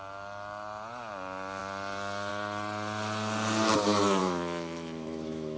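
Racing engine held at high revs, with a quick throttle blip about half a second in, growing louder as it approaches, loudest about three and a half seconds in, then dropping in pitch and fading as it passes by on a drag-race run.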